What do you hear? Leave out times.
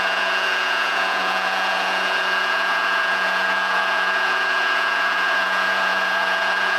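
Light Machines Corporation benchtop CNC mill cutting acrylic with a 1/8-inch two-flute carbide end mill at 5000 rpm: a continuous machining whine with a steady high tone and a lower hum that pulses slowly.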